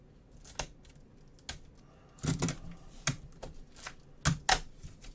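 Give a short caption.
Hard plastic card slabs and cases clacking against each other as gloved hands sort through a stack of them.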